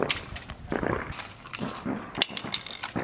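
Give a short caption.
Pistol shots from a line of shooters firing on a range: many sharp, irregular cracks, some overlapping, going on throughout.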